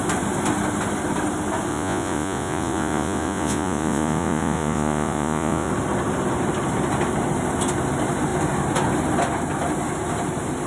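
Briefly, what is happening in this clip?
Tractor-driven Mayur threshing machine running steadily while threshing moth beans: a loud, even machine hum with the tractor's diesel engine under it and a few faint clicks from crop going through.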